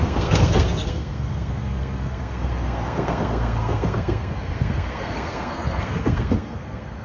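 Road traffic passing close by: motor vehicles driving past with a steady low rumble, loudest about half a second in.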